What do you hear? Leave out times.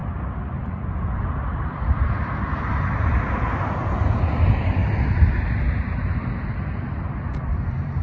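Road traffic: the noise of two vehicles passing in turn, each swelling and fading.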